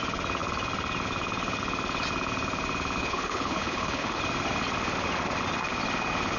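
Ariens 724 two-stage snowblower's engine running steadily as it is pushed through deep snow.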